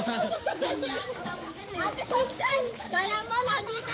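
Several children and teenagers laughing and calling out as they play together in a pool.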